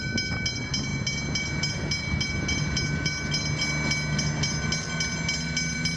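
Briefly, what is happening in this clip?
Westinghouse hybrid level-crossing bells ringing rapidly.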